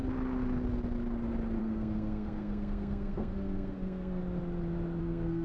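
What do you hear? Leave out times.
Kawasaki ZX-6R inline-four engine heard from the saddle, with wind rushing over the microphone.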